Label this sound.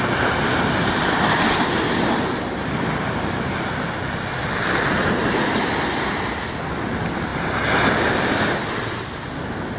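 ocean waves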